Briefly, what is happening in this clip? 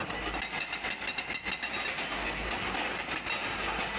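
Epiroc (Atlas Copco) hydraulic rock breaker on a Volvo 210 excavator hammering stone, a fast, steady stream of blows with a few short pauses.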